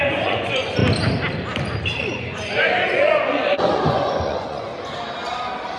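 Basketball being dribbled on a hardwood gym floor, the bounces echoing, with spectators' voices in the gym. The sound changes abruptly about four seconds in.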